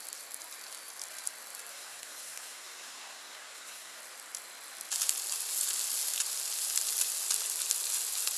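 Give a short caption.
A wood-and-charcoal fire under a wire grill basket of whole gizzard shad, crackling with small scattered pops.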